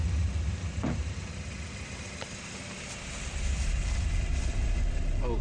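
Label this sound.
car engine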